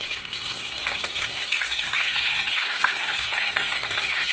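Panko-breaded chicken cutlets shallow-frying in hot oil in a large pan, a steady crackling sizzle as the second side browns.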